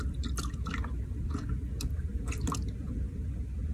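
Small waves lapping among shoreline rocks: a faint low rumble with scattered short wet clicks and ticks.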